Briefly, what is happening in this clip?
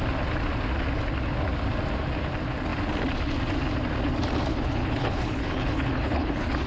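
Steady wind rush buffeting the microphone of a camera on a moving mountain bike, mixed with the rumble of its tyres on the track.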